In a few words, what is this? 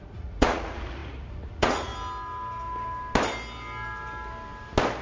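pistol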